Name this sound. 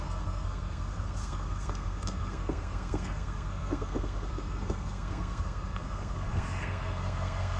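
motor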